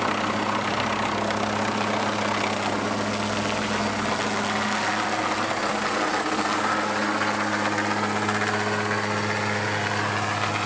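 MQ-8B Fire Scout unmanned helicopter flying overhead: a steady drone of rotor and turbine engine, with a higher whine that rises in pitch over the last few seconds.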